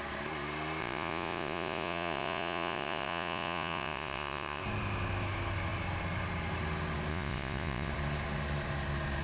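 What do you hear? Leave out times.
Motorcycle engines.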